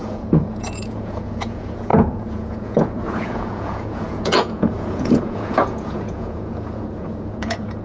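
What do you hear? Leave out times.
Scattered clinks and taps of metal hand tools being handled during tire puncture repair.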